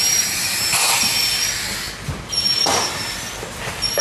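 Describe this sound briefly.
Air hissing in bursts through a self-contained breathing apparatus (SCBA) face piece and regulator as a masked firefighter breathes.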